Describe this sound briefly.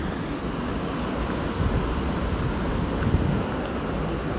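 Steady rush of a waterfall and its river running full with rainy-season water, with a few short knocks of shoes and hands on the rock.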